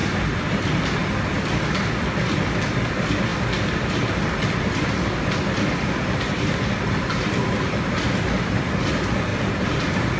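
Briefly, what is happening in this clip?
Lineshaft-driven woodshop machinery running.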